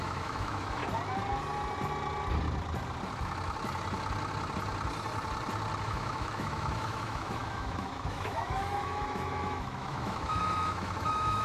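Backhoe loader's engine running with a steady drone, with a rising whine about half a second in and again near the end. A reversing alarm beeps in evenly spaced beeps over the last second or so.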